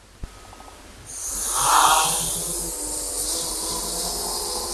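SwellPro Fisherman Max quadcopter drone taking off with a bait on the line: its propellers spin up, and a steady rushing hiss builds about a second in and holds as it lifts away.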